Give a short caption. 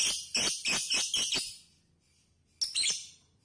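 Lovebird calling.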